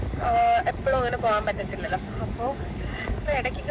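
A woman talking over the steady low rumble of a moving car, heard from inside the cabin.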